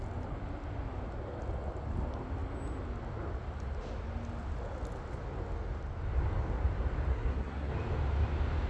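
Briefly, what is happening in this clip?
Steady rumble of highway traffic from the surrounding interstate, with faint rising and falling tones from passing vehicles.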